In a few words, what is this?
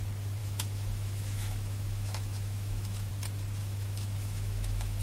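scissors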